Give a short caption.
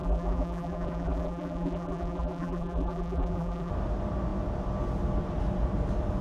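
Inside the cabin of a GE Silverliner IV electric railcar as it pulls away from a station stop: a steady electrical hum with a few whining tones over a low rumble.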